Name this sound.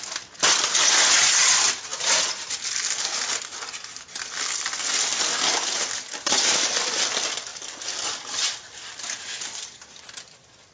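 aluminium foil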